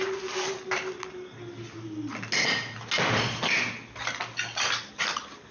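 A low, held call in the first half. Then, from about two seconds in, footsteps crunching and clattering over broken tile shards and rubble, in a string of sharp, uneven steps.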